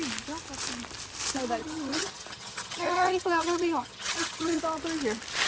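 Indistinct women's voices talking, over footsteps crunching through dry leaf litter.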